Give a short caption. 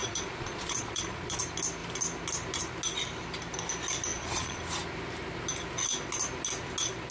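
Thin metal chopsticks clinking and scraping against a bowl in quick runs of taps.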